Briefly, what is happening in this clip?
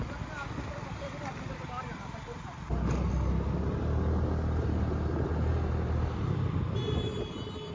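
Motorcycles riding along a busy street.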